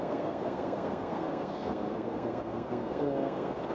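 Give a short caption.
Motorcycle on the move: steady engine and wind-and-road rush from the riding bike.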